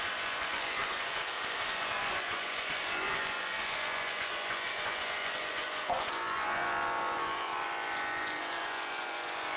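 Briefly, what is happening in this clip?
Electric thickness planer running steadily, its cutter head whining as wooden planks are fed through and planed, the pitch shifting a few times as boards go through.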